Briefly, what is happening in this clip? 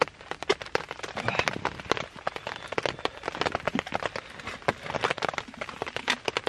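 Steady rain falling on a tarp shelter, with many close, irregular drop hits.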